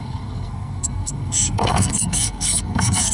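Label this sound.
bird chicks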